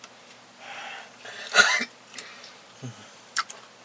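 A breath in, then one short, sharp throat-clearing cough about two seconds in, followed by a few light clicks of a metal spoon in a cup.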